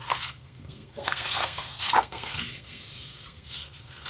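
Pages of a large hardcover picture book being turned: a few soft paper swishes and rustles, the strongest about two seconds in.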